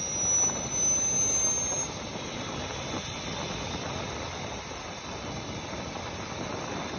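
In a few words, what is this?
jet engine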